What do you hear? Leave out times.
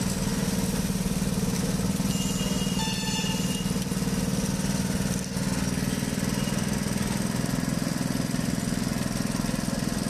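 The drive of a wooden-roller sugarcane juice crusher running with a steady, unbroken low drone.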